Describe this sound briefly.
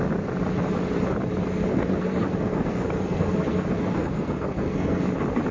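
Passenger train running at speed, heard from an open carriage window: a steady rumble of wheels on track under a constant low hum, with wind buffeting the microphone.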